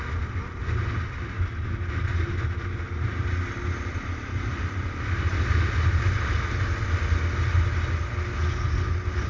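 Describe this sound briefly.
Kawasaki motorcycle ridden at road speed: engine running under heavy wind buffeting on the bike-mounted microphone.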